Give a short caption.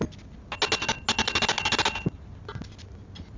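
Metal clanking and rattling as a pry bar works a clutch that is seized on a mower engine's shaft.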